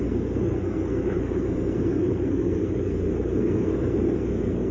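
A steady low rumbling noise with a few faint soft ticks.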